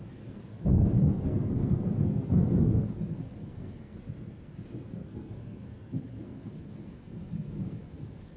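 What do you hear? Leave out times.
Thunder with rain falling.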